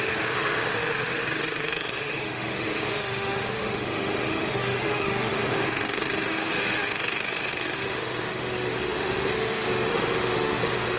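Engine of a 1995 Dixon 3304 zero-turn riding mower running at a steady speed as the mower is driven.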